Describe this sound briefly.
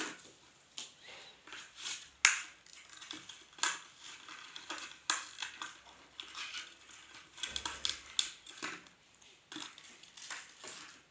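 An Alexandrine parakeet biting and tugging at plastic: irregular crackling and sharp clicks of beak on plastic.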